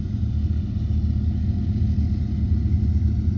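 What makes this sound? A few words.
engine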